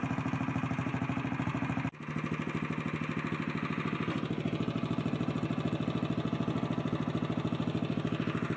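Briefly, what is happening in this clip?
Honda GX200 single-cylinder four-stroke engine running through a looped header and a Supertrapp-style disc muffler with resonator.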